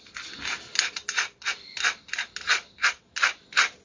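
Keyless drill chuck on an SDS hammer drill's chuck adapter being twisted by hand, giving a run of short rasping ratchet strokes about three a second as the jaws are wound. The drill motor is not running.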